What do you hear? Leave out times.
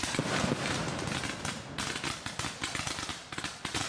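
Fireworks display: a continuous barrage of closely packed pops, bangs and crackles from aerial shells and comets going off, with no let-up.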